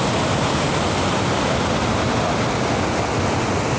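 Mountain stream rushing hard over boulders in white-water rapids: a steady, loud rush of water.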